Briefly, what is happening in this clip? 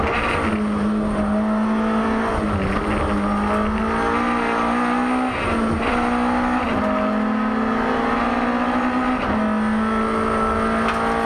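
BMW M3 E30 Group A rally car's four-cylinder engine at racing pace, heard from inside the cabin, loud throughout. Its revs climb and drop again and again as the driver shifts gears and lifts for corners.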